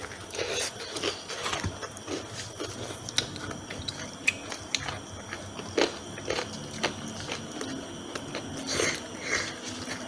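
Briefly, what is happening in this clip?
Crispy deep-fried chicken being bitten and chewed by two people: irregular crunches of the thick fried skin.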